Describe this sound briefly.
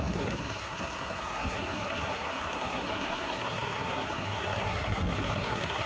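International 4300's MaxxForce DT inline-six turbo diesel idling steadily.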